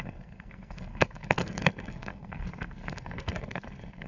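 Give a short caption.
Bicycle rolling downhill over a rough road, rattling with irregular clicks and knocks.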